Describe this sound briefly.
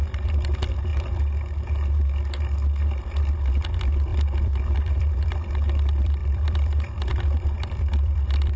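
Deep, steady rumble of wind and trail vibration on a handlebar-mounted camera as a mountain bike rides a dirt forest trail, with scattered rattles and clicks from the bike over the ground.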